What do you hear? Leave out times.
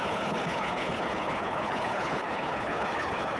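Freight train of tank wagons and covered wagons rolling past at speed behind a DB electric locomotive.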